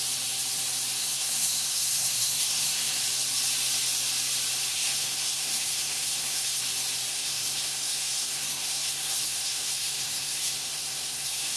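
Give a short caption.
New York strip steaks sizzling in a hot ridged grill pan: a steady hiss over a low hum.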